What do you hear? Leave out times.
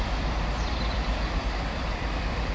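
Trains passing through a station, one after another. First a Class 158 diesel multiple unit gives a low engine drone.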